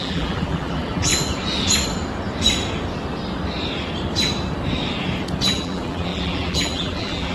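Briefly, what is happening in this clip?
Birds chirping in the trees.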